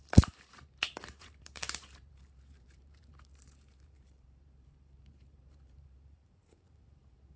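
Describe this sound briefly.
A plastic slime tub being opened and handled, and sticky glossy slime pulled out of it: a run of sharp clicks and crackles.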